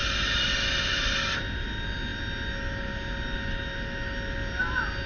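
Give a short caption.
Cabin noise inside a C-130J cargo hold in flight.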